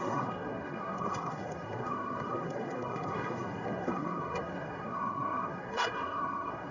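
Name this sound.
backup alarm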